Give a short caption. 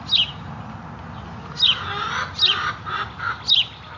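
A small bird calling outdoors.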